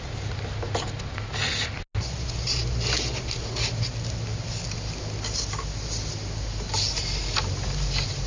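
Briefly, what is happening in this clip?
Thin green sticks rubbing, scraping and clicking against each other and against upright wooden stakes as they are woven in by hand: faint, with scattered small clicks.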